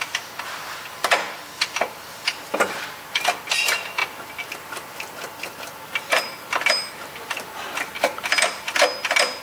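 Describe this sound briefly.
Irregular metallic clicks and clanks from the gears of a STANKO 1M63 lathe's open headstock gearbox being worked by hand, in quick clusters.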